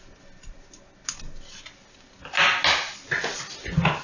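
Small plastic clicks and scraping as a USB programmer dongle is pulled off the plug-in connectors of a jumper-wire ribbon cable and the cable is handled. There is a sharp click about a second in, a louder pair of clicks with scraping past halfway, and a soft knock at the end.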